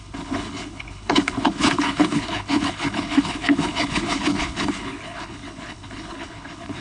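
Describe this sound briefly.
A knife point cutting and scraping through a large thin plastic water bottle: irregular crackling and scratching of the plastic, with sharp clicks and knocks as the bottle is handled.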